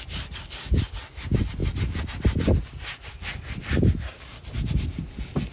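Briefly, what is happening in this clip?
Stiff-bristled scrub brush scrubbing foamed cleaner into a leather-look centre console armrest in fast back-and-forth strokes, a dense scratchy rubbing.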